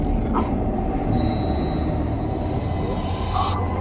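Dark psytrance intro: a dense, low rumbling drone, with a shrill screeching sound laid over it from about one and a half seconds in. The screech holds steady high tones and cuts off suddenly just before the end.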